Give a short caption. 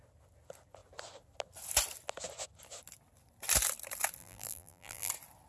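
Footsteps pushing through dense brush: dry stalks and twigs crunching and crackling underfoot, with leaves rustling, in irregular steps over a low steady rumble.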